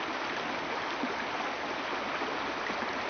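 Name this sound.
dog chewing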